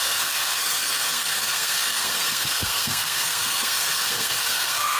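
Food sizzling as it cooks: a steady hiss, with a few soft knocks around the middle and a brief high note near the end.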